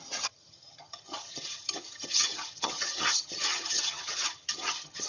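A spoon stirring popcorn kernels in oil and spice powders inside a metal pressure cooker pot, scraping and clinking against the pot in quick, uneven strokes that start about half a second in.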